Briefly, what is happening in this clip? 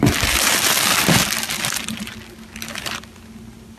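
Clear plastic packaging bag crinkling and tearing as it is handled and pulled open, in irregular bursts with short pauses.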